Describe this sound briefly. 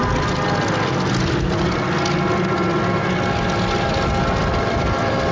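Boeing B-29 Superfortress flying past overhead, its four Wright R-3350 radial piston engines droning steadily.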